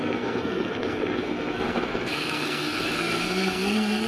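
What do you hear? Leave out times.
Vitamix blender motor running at speed, blending fruit and juice into soup.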